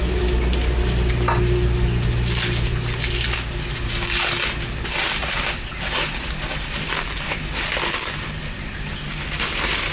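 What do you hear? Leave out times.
Breaded ice cream ball deep-frying in hot oil in a metal wok: irregular bubbling and crackling of the oil.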